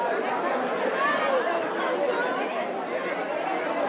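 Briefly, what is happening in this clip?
Crowd chatter in a large hall.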